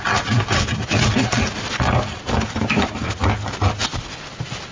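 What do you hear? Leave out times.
Kitchen knife sawing through the crust of a homemade whole wheat loaf.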